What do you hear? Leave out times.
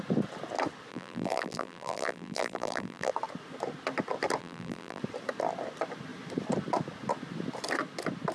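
Plastic sport-stacking cups being stacked and unstacked at speed on a wooden table.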